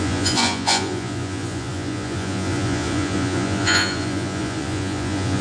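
A metal spatula knocks against a karhai three times, twice close together under a second in and once about four seconds in, as chicken and green chillies are stirred. Under it runs a steady low rumble with a faint hiss of frying.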